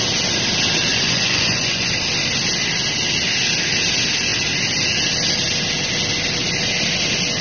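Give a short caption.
Black masterbatch pelletizing line running, with its water ring pelletizer and drive motor: a steady hiss of machinery, water and air, with a constant hum.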